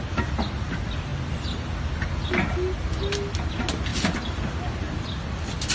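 Paintbrushes working on a metal window grill, making faint scattered taps and scrapes against a quiet outdoor background. A short animal call comes about two and a half seconds in.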